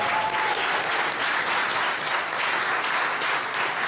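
Steady, dense applause from the mission control team, likely marking the first-stage booster's landing and orbit insertion.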